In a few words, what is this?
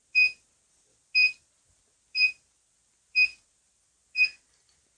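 UV sterilizer lamp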